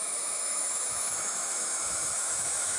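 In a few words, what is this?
barn owl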